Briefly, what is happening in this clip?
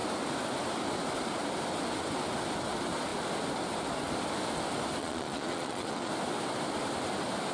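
Whitewater rushing and splashing over boulders in an icy mountain stream: a steady, unbroken rush.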